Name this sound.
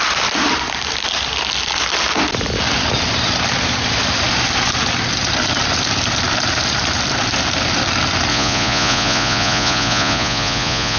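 plastic wrapping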